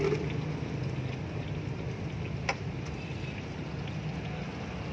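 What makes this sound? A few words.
plastic spoon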